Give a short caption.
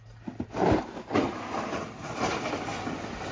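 Plastic blade of a homemade electric snow pusher scraping over wet concrete and shoving slush, with occasional knocks and a low steady hum in parts, broken off abruptly several times.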